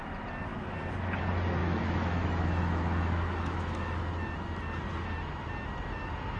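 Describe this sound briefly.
Train approaching along the line.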